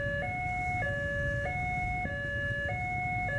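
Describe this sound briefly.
Railroad level-crossing warning alarm sounding a steady two-tone high-low signal, the two notes alternating evenly and without a break, which signals that a train is approaching. Underneath it is the low rumble of motorcycle engines waiting at the crossing.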